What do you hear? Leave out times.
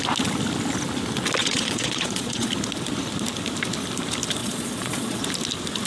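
Thick tamarind-tomato masala gravy bubbling in a large iron kadhai over a gas burner, with a steady low rushing noise throughout. Boiled eggs are dropped into the gravy in several wet plops and splats.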